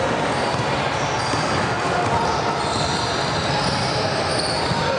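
Basketball game in a large, echoing gym: a ball bouncing on the hardwood floor and short high sneaker squeaks over a steady din of voices.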